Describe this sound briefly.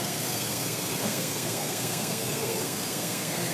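Two faucets running steadily into tall glass cylinders, one through a 2.2 gallons-per-minute aerator and one through a 1.0 gallons-per-minute low-flow aerator, making a continuous splashing hiss.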